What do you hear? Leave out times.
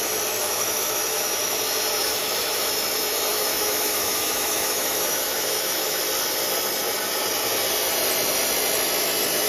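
Harbor Freight Hercules 15-amp cut-off saw, its abrasive wheel grinding steadily through thick steel angle iron under load.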